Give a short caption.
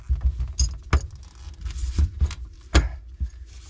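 Brass pressure reducing valve and PEX pipe being handled and pushed into place: a handful of sharp clicks and light knocks over a low rumble.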